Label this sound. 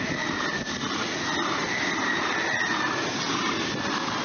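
electric train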